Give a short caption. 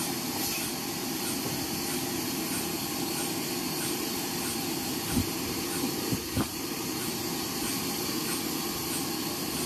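Horizontal band sawmill running and sawing a long neem log: a steady, hissing machine noise from the blade and motor.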